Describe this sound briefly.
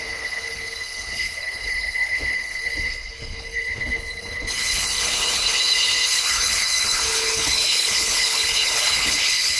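JR East E231-series electric train moving slowly over yard tracks, its steel wheels squealing loudly against the rails.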